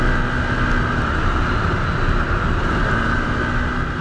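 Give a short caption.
Can-Am Commander 1000 side-by-side driven fast down a gravel road.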